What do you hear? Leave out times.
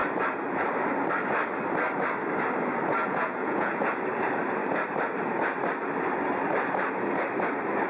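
A long freight train of covered hopper wagons rolling past close by: a steady loud rumble with a rapid, continuous clatter of wheels passing over rail joints.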